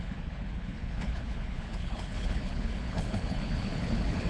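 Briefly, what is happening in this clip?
ET22 electric locomotive hauling a freight train of cement hopper wagons, running toward and past the listener.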